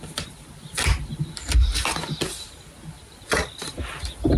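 Oracle cards being handled: a card drawn from the deck and lifted, giving a few soft clicks, flicks of card stock and dull thumps against the table.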